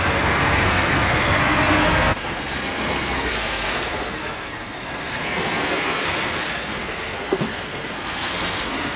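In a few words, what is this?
sea waves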